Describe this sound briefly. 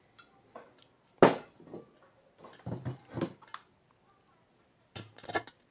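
Cordless drill drilling into a stripped screw in an aluminium pressure cooker's handle with a bit thinner than the screw.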